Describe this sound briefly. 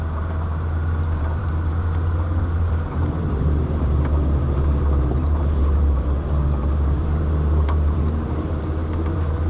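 Land Rover Defender 130's engine running steadily under load as it climbs a steep gravel mountain track: a continuous low drone that rises and falls a little with the throttle.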